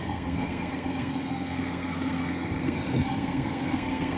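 Kubota DC-105X rice combine harvester running steadily under load as it cuts standing rice. Its diesel engine gives a constant hum with a held tone and no change in speed.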